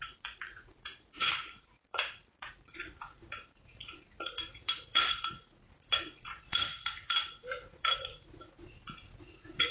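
Metal spoon stirring a wet spice paste in a ceramic bowl, clinking irregularly against the bowl's sides, each clink ringing briefly, with a few louder knocks among them.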